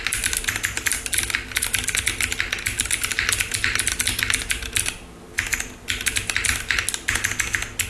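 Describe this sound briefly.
Continuous fast typing on a Cornetto 60 mechanical keyboard with Milkstotle 65 g switches, an FR4 plate in a pin-mount sandwich and GMK Toxic keycaps: a dense run of key clacks.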